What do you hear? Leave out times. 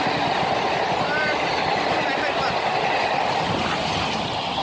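Indian Railways WAP-4 electric locomotive sounding its horn in several long blasts.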